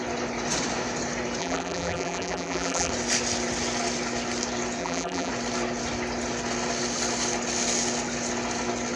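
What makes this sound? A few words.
hum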